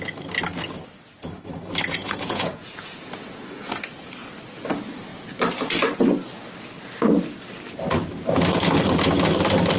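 Domestic sewing machine stitching through a cotton waistband, running in short stop-start bursts at first, then steadily for the last few seconds.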